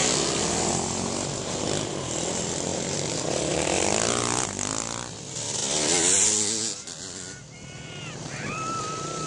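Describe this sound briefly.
A pack of off-road racing motorcycles revving hard through a dirt corner. Several engines overlap, and their pitch rises and falls again and again as bikes accelerate and pass one after another.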